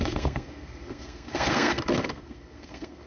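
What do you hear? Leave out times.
Handling noises of pleated paper engine air filters: scattered light knocks and clicks.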